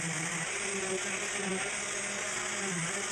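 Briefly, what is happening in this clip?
Power sander with a dust-extraction vacuum hose running steadily while sanding the filler on a fiberglass car hard top, with a wavering motor hum under a steady rush of noise.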